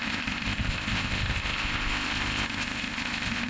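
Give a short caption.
Suzuki GS1200SS air-cooled inline-four engine under way on track, heard from on the bike.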